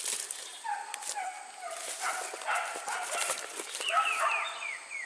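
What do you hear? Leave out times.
Hunting dogs on a wild-boar hunt yelping and barking in a rapid run of short calls.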